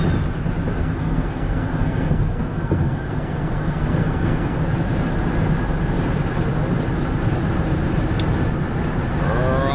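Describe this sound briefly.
Steady low road and engine noise inside a car's cabin while it cruises at highway speed.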